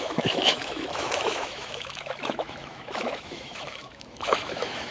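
Irregular light knocks and clicks with rustling and water sloshing, the handling sounds of fishing tackle at the water's edge.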